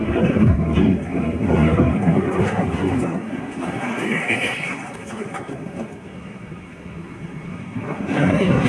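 Excavator bucket digging into a pile of broken quarry rock, with rock crunching and clattering over the running diesel engine. Near the end, a loaded bucketful of rock clatters down into the dump truck's steel tipper body.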